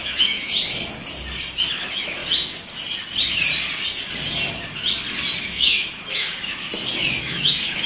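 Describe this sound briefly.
Gouldian finches calling.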